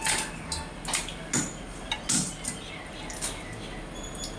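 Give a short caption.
Kitchen scissors snipping raw shrimp and being set down on the counter: scattered sharp clicks and snips at uneven intervals.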